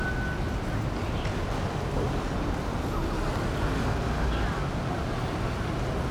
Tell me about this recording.
The elderly in the singing outside the MRT station, Sony PCM D50 + Soundman OKM II